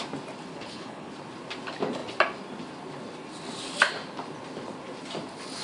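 Chef's knife slicing through lotus root on a wooden cutting board: a few sharp, irregularly spaced knocks of the blade meeting the board, the loudest about three and a half seconds in.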